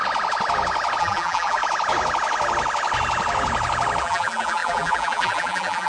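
Police vehicle siren sounding in a fast pulsing warble, cutting off abruptly near the end.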